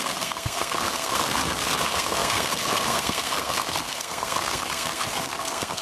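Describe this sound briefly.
Hart vacuum running with a steady motor whine while its wand sucks up small debris from carpet, the pieces crunching and rattling up the tube in a dense stream of clicks.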